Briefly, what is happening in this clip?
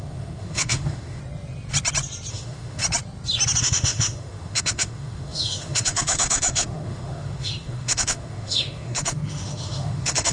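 Great tit nestlings begging inside the nest box: short raspy bursts of calling, repeated again and again. A steady low hum runs underneath.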